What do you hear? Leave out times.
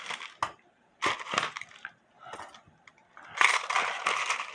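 Metal clinking and rattling as a brass clock movement is handled, in long stretches with a few short pauses.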